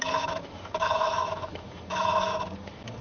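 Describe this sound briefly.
Hand sanding of padauk and merbau hardwood with 320-grit sandpaper.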